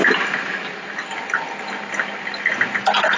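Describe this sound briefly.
Melitta Gevalia BCM-4C four-cup drip coffee maker mid-brew, gurgling and sputtering as hot water is pushed up to the brew basket.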